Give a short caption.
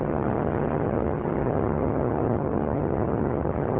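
Steady rumbling roar with no clear rhythm or pitch.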